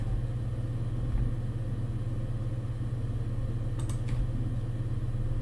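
A steady low electrical hum of a computer setup, with a few faint clicks of a computer mouse while the page is scrolled, a small cluster of them a little after three and a half seconds in.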